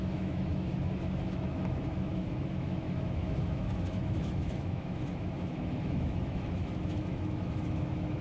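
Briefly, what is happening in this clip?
Steady engine and road noise of a moving road vehicle heard from inside it, with a low hum.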